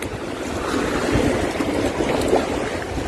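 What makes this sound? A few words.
seawater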